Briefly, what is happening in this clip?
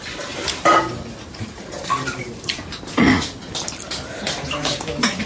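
Eating rice by hand from a plate: fingers squishing and mixing rice with dal.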